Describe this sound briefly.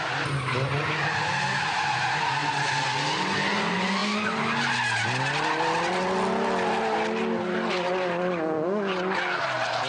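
Drift car sliding sideways through corners, its engine revving up and down again and again while the tyres squeal.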